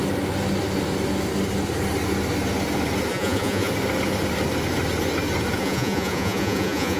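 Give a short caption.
Crawler rice combine harvester's diesel engine running steadily under load while it cuts and threshes rice, a constant low hum under the noise of its working gear.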